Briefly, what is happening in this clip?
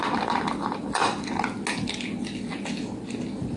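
Miniature poodle crunching dry prescription kibble from a metal bowl, in irregular bursts of sharp crunches with short pauses between mouthfuls.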